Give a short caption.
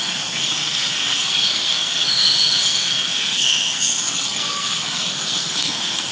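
Steady outdoor background noise: an even hiss with a high ringing band through it, and a few short, faint high chirps.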